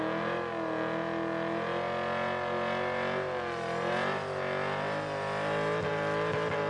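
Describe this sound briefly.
Car engine held at high revs through a burnout, its rear tyres spinning and smoking on the pavement.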